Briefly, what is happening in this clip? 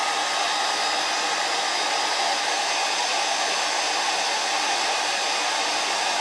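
Handheld hair dryer running steadily: an even rush of blown air with a steady high whine from its motor. The sound swells and dips slightly as the dryer is swept back and forth over the leather.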